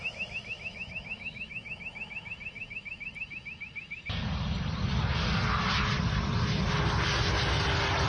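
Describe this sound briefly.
Business jets landing.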